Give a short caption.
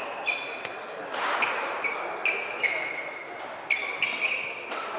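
Badminton rally.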